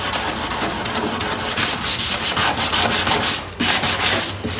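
Hand sanding pad scrubbing back and forth over the painted steel front fender of a Chevy truck in quick, even strokes, scuffing up the smooth clear coat so the primer has something to bond to.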